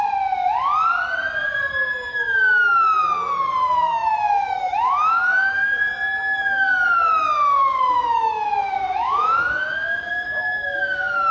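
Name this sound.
siren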